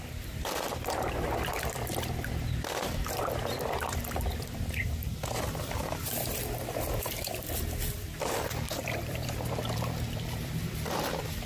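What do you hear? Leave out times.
Water splashing and dripping as handfuls of jujube fruit are stirred in a basin of water and lifted out, in several separate splashes with trickling between them.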